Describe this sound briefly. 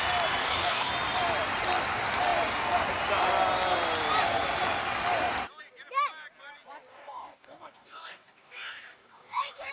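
Children and adults calling out on an open field during a flag football play.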